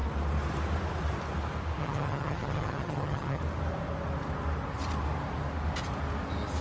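A vehicle engine idling steadily: an even low hum that eases slightly in level over the seconds, with a few faint ticks on top.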